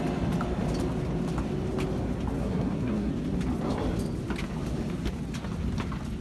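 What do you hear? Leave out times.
Crowd of commuters on the move in a subway station.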